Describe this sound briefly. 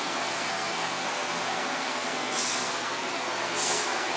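Steady mechanical hum and rushing noise of running machinery or ventilation.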